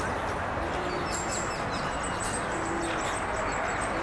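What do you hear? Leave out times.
Outdoor ambience.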